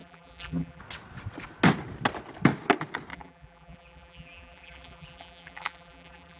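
Footsteps on a concrete driveway and a plastic bike helmet being picked up: a handful of sharp, irregular taps and knocks in the first three seconds, with one more tap near the end.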